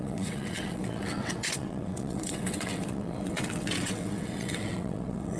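A few light clicks and rattles of small packaged items being handled, over a steady low hum.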